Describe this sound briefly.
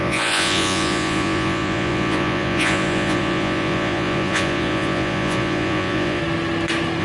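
DC TIG welder arc-welding thin stainless sheet on argon.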